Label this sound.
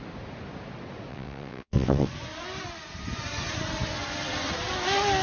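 drone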